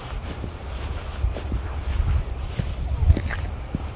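Footsteps and scattered soft clicks on a dirt and gravel trail over a low wind rumble on the mic, with one short rising cry near the end.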